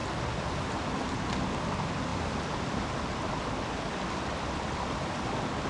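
Steady rushing of a mountain stream's flowing water.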